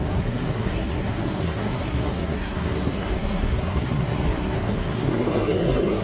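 Breaking ocean waves: a heavy, steady rush of surf with a deep rumble. About five seconds in, a steady humming tone joins in.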